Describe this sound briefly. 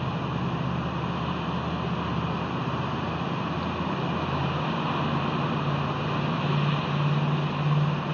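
Steady rushing noise of wind and ocean surf at an exposed seaside rock.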